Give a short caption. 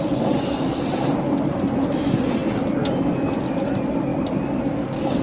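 Steady drone of a fishing boat's engine running at slow speed, with a couple of faint clicks.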